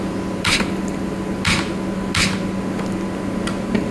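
Computer keyboard keys pressed four times at uneven intervals over about two and a half seconds, each a short sharp click, stepping a chart replay forward candle by candle. A fainter fifth click comes near the end.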